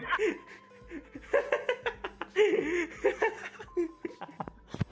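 People laughing in short bursts, mixed with a few spoken sounds.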